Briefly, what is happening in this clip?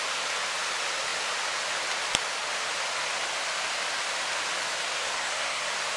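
Steady rush of a mountain brook's white water over rocks.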